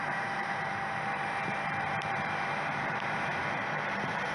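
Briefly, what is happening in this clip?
John Deere combine harvesters working a wheat field at a distance.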